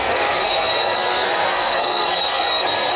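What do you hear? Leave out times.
Jet airliner's turbofan engines running.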